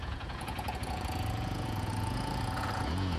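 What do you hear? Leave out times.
Yezdi Roadster's single-cylinder engine running under way.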